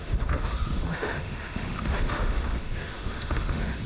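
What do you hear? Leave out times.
Mountain bike riding down a wet, muddy trail, heard close up: wind rushing over the microphone, with the bike's chain and frame rattling and knocking over bumps throughout.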